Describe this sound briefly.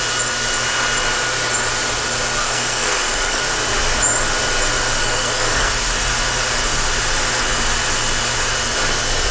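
Jabro High Feed JHF980 five-flute end mill cutting steel in a CNC machining centre at 7160 rpm.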